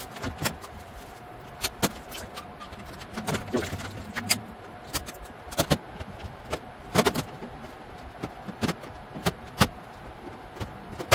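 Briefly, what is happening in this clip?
Irregular light clicks, taps and metallic clinks of metal cabinet doors, panels and small hardware being handled and fitted, over a faint steady hum.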